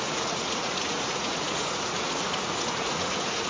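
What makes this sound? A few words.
rain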